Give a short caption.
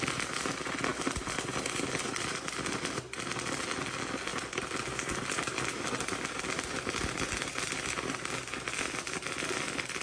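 An engine-driven 800-amp welder hums steadily.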